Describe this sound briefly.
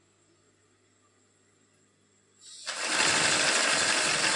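Sewing machine stitching at a steady fast speed during free-motion embroidery, filling petal shapes with thread.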